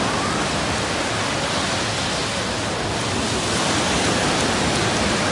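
Steady wash of small surf breaking on a sandy beach, an even rushing noise.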